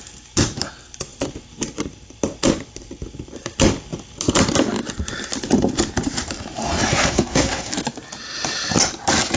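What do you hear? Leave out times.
Toy packaging being opened by hand.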